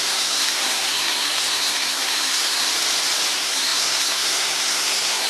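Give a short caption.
Heavy rain pouring down steadily onto a waterlogged street: a loud, even downpour.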